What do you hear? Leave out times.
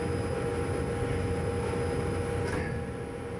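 Drilling rig floor machinery running steadily during casing running.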